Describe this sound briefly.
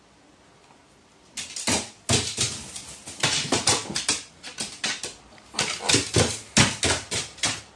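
A crow flapping its wings and striking at a tape-wrapped stick perch.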